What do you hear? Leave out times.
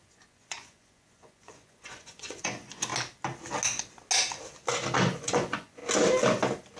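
Irregular clinks, clicks and rattles of metal parts handled by hand: the drive disc, bushing, idler and washer of a Snapper walk-behind mower's drive being worked into place on the deck bracket with the belt. The sounds come in clusters with short quiet gaps between.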